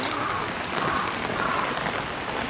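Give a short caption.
Heavy rain falling steadily.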